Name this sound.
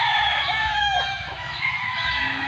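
rooster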